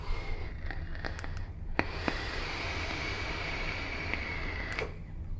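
A long draw on an iJoy Tornado 150 dual-coil rebuildable tank atomizer firing at about 70 watts: a steady hiss of air rushing through its airflow slots with a faint whistle. It grows louder after a click about one and a half seconds in and cuts off abruptly about four and a half seconds in.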